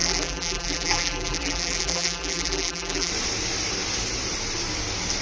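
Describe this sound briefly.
Sliced onions sizzling steadily as they fry in mustard oil in a nonstick kadhai, being fried until golden, with a few faint taps of a metal spatula stirring them.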